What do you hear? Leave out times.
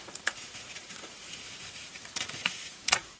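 Pencil tracing around the cut-outs of a stencil laid on a door hanger: faint scratching with a few light clicks.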